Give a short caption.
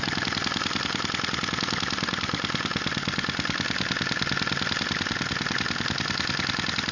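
Sai Hu V1-45 flame-licker (vacuum) model engine running steadily, hot and freshly relit, with a fast, even clacking beat.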